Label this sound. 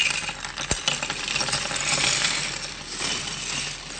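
Lego pieces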